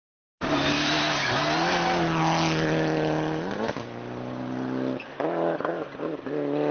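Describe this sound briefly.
Rally car engines revving hard and easing off again and again, their pitch rising and falling.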